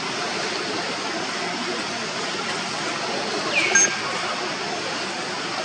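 Steady outdoor background hiss of a forest, with one short high call about three and a half seconds in that slides down in pitch and then holds briefly.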